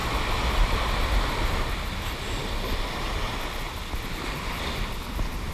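Wind buffeting the microphone in a steady low rumble, over the rush of surf washing onto the beach.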